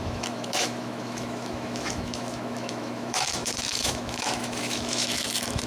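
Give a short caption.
Protective plastic film being peeled off a small LED aquarium light.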